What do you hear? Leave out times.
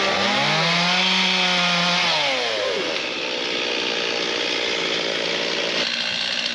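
A chainsaw running at high revs and cutting into the fallen tree's wood. Its pitch dips several times as the chain bogs under load and climbs back as it frees.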